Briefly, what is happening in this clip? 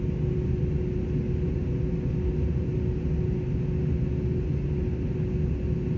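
Steady cabin noise inside an Airbus A320 on the ground: a low rumble with one steady hum.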